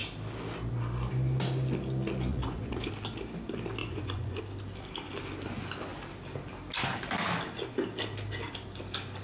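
Close-miked chewing of a mouthful of cheesy shrimp and grits: soft wet mouth sounds with scattered small clicks, and a louder pair of smacks about seven and a half seconds in.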